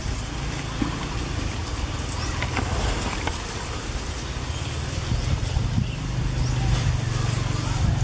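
A low steady rumble, like a motor running nearby, with a few light clicks and rustles of dry leaves from macaques moving on the forest floor.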